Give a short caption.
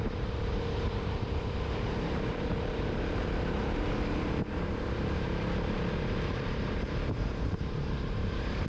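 A motor vehicle's engine running steadily on the move, a continuous drone with a steady hum and rushing noise.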